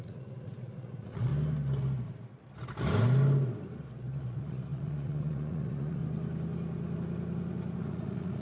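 A 1988 Ford Mustang GT's 302 (5.0 L) V8, open exhaust after the catalytic converters, heard from inside the cabin. It revs up sharply twice, about a second in and again a second and a half later, the second time loudest, each rise falling away within a second. It then runs on with a steady drone that slowly rises in pitch.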